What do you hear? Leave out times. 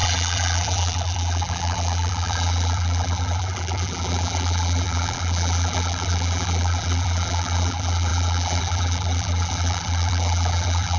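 Caterpillar 320CL excavator's Cat 3306 six-cylinder diesel engine running at a steady speed.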